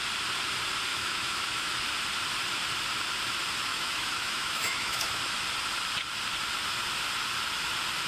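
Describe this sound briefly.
A car's steady, loud rush of wind and road noise at high speed on a highway.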